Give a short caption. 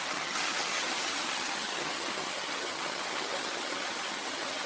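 Waterfall rushing steadily close by, a dense, even hiss of falling water.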